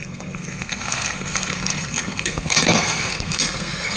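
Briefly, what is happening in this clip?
Handling noises at a workbench.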